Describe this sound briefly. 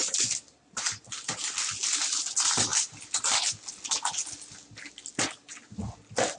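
Cellophane-wrapped trading-card packs being handled on a table.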